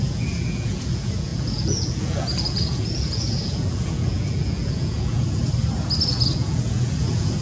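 Outdoor background noise: a steady low rumble with a few short, high-pitched chirps about two to three seconds in and again just past six seconds.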